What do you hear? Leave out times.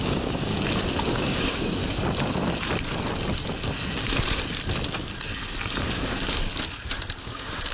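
Mountain bike riding fast down gravel singletrack: steady wind buffeting the microphone over tyre noise on gravel and the bike's rattle, with a few sharp knocks from bumps in the trail.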